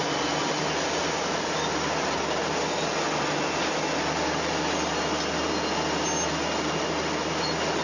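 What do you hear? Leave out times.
Steady, dense industrial din: crawler bulldozers' diesel engines running and steam hissing off hot slag, while a string of slag ladle wagons rolls slowly along the track with brief high wheel squeals.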